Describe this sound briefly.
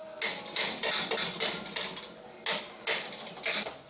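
Metal ladle stirring thick tomato meat sauce in a metal pan, scraping and clinking against the pan. A few light knocks come first.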